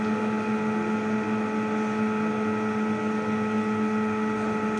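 A steady mechanical hum holding a few fixed tones, with a single sharp click near the end.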